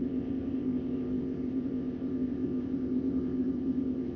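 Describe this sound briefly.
Homemade furnace firing hot: a steady rushing roar of forced air and flame through the chamber, with a faint steady high whine on top.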